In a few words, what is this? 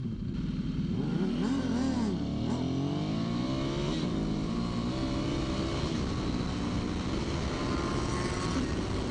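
motorcycle engine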